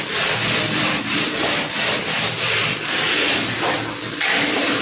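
A whiteboard duster rubbing across a whiteboard in repeated wiping strokes, with one short, louder stroke about four and a half seconds in.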